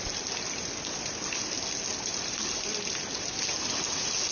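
Steady hiss of running water, with a few faint clicks and faint distant voices.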